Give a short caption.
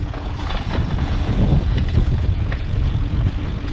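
Mountain bike being ridden along a dirt trail.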